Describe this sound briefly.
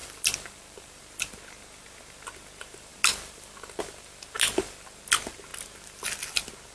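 Someone eating chocolate cream pudding from a plastic cup with a spoon.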